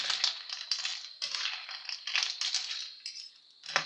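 A metal spoon stirring telescope snails and vegetables in a metal pan: repeated scraping and clinking of spoon and shells against the pan, with one sharp clink near the end.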